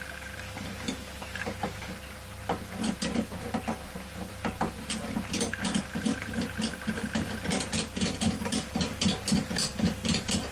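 Small Meccano-style toy steam engine clicking over at its flywheel: light metallic clicks with a soft knock under each, irregular at first and then settling to about four a second.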